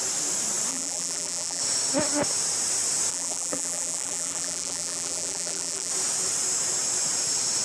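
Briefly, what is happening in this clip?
Steady high-pitched insect chorus.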